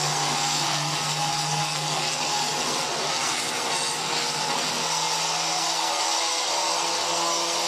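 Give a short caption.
A small electric power-tool motor running at a steady speed.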